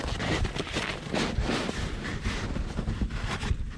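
Irregular rustling and scraping, a few sharp noises a second, from hands and clothing as fishing line is pulled in hand over hand at an ice hole, over a low rumble of wind on the microphone.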